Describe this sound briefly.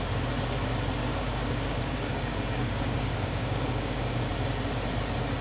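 Egg rolls shallow-frying in oil in a nonstick pan: a steady sizzle over a low, even hum.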